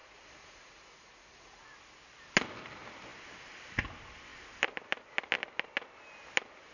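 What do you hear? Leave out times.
Aerial firework shells bursting.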